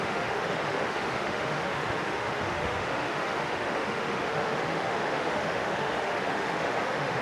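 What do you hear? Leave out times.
Mountain river rushing steadily, a constant even hiss of flowing water, with a few faint low bumps of wind on the microphone.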